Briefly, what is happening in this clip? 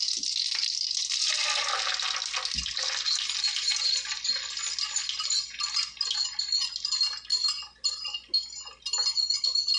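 Beaten eggs sizzling in melted butter in a frying pan as they are poured in for an omelet.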